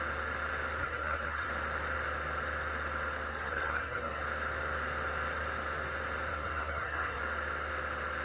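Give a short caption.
Paramotor engine and propeller running steadily in flight, a constant drone with a high whine.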